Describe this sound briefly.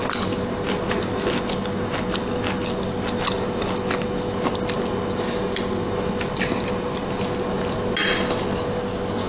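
Close-up eating sounds: a person chewing and biting pan-fried basa fish fillet, with metal cutlery clicking and scraping on a ceramic plate. The clicks are scattered.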